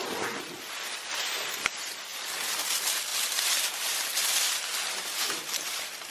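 Tall grass and dry stalks rustling as they are pushed aside by hand close to the microphone, with one sharp click about one and a half seconds in.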